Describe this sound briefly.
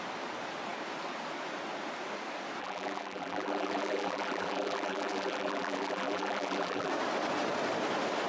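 Fast-flowing upland river rushing and splashing over boulders.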